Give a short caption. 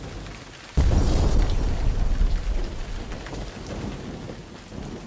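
Steady hiss of heavy rain.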